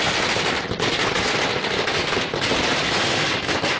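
A string of firecrackers bursting on the road: loud, rapid, unbroken bangs in a fast crackling run.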